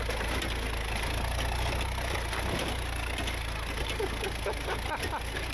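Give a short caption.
A vehicle engine running steadily at low revs, under many irregular sharp knocks and clicks from a vehicle working slowly over rough ground.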